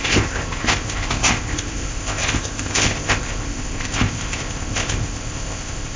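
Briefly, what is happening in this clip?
JCB 3DX backhoe loader's diesel engine running steadily under load as the backhoe bucket digs rubble and soil, with frequent sharp knocks and scrapes of stones and debris against the bucket.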